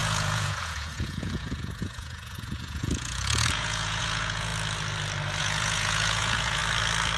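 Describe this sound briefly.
Piston engine and propeller of a Cub-style STOL bush plane flying low and slow.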